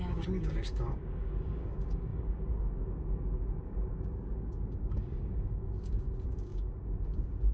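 Steady low road and tyre rumble inside the cabin of a moving car, with a man's voice briefly at the start.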